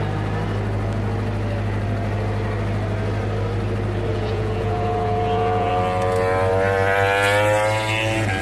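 MotoGP bike's four-cylinder racing engine accelerating past. The engine note climbs steadily in pitch and grows louder over a few seconds, then drops sharply just before the end, over a steady low hum.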